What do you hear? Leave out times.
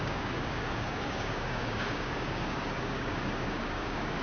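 Heavy rain falling on a metal roof overhead: a steady, even hiss.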